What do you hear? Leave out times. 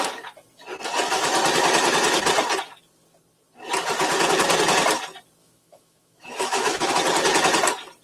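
Electric household sewing machine stitching fabric in short runs.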